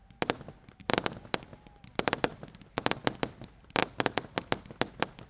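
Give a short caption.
Consumer firework cakes firing volleys of shots that crack and burst overhead.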